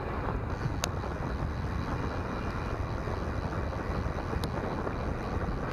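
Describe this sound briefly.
Wind buffeting the microphone of a bicycle-mounted camera while riding, a steady low rumble.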